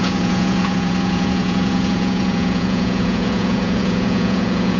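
Diesel double-decker bus idling close by: a loud, steady engine drone.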